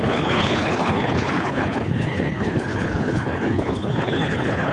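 Wind buffeting the microphone over a motorcycle engine running at road speed, a steady rushing noise with a faint wavering whine through it.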